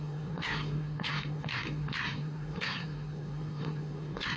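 Taps on a smartphone's on-screen keyboard as a search word is typed letter by letter: about seven short, sharp taps at uneven intervals over a steady low hum.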